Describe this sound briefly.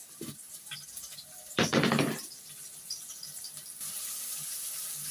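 Two brief bursts of handling noise as a kitchen knife and a plate are moved about on a plastic tabletop.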